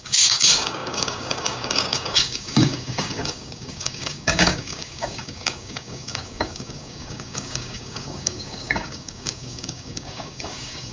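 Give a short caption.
Irregular metallic clinks, clacks and knocks as the cast-metal parts of a mini pressure popcorn cannon are handled: the lid clamped shut and the pot set into its stand.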